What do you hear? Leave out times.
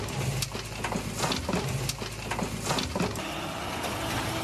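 Gravel pouring out of a model dump truck's tipped bed and clattering down a dirt slope, a dense run of small rattles and cracks over a steady engine hum.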